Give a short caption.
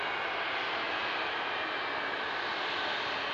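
Boeing 737 MAX 10's CFM LEAP-1B turbofan engines running at low power as the jet taxis. Steady jet noise with a few thin whining tones, no change in level.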